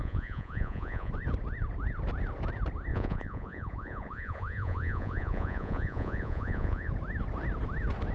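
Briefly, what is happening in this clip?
Brazilian police motorcycle siren in a fast warble.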